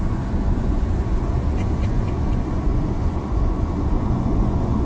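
Steady low rumble of road and wind noise from vehicles driving at speed, a car alongside a quad bike (ATV) on a road.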